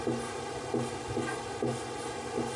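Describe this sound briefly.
Whiteboard marker writing on a whiteboard.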